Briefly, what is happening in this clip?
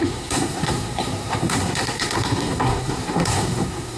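Small sharp clicks and taps as the tonearm counterweight of a Yamaha P-07 turntable is gripped and turned by hand.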